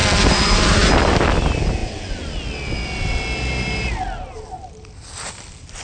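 Small motors running loud, then losing power about half a second in and spinning down, their whine falling steadily in pitch over the next few seconds until it fades.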